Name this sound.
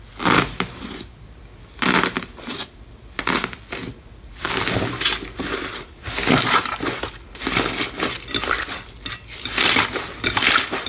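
slime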